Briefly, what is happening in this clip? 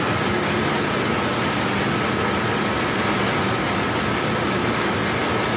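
Large commercial dishwashing machine running: a steady, even rush of noise with a constant high whine over it.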